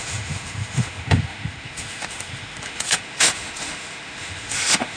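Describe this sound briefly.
Sheets of waste paper being torn by hand, with paper rustling.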